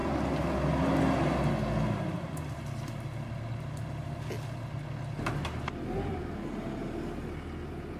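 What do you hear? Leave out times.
Compact track loader's diesel engine running under hydraulic load as it works a tree shear.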